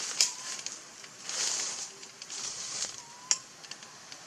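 Rustling and crackling of leaves and twigs, with scattered small clicks and a sharper click late on. Twice there is a faint short rising chirp.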